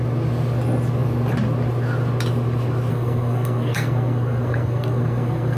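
A few light clicks and taps of small plastic makeup containers and a makeup brush being handled, over a steady low hum.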